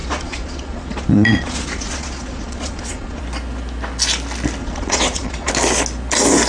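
Close-up eating sounds: a few light clicks of spoon and chopsticks, a short vocal sound about one and a half seconds in, then wet slurping and chewing of a long strip of braised aged kimchi, loudest near the end.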